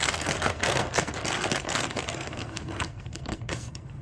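Metallized plastic packaging bag crinkling and crackling as it is opened by hand and a leather armrest cover is pulled out of it, loudest for the first couple of seconds, then thinning out.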